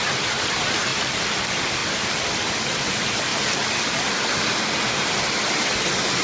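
Steady rush of water from a shallow, rocky stream below a waterfall, flowing over and around stones.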